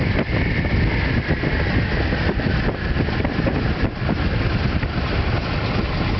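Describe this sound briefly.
A 1929 biplane's engine running steadily as the plane taxis on the ground, heard from the open cockpit as a loud, even rumble.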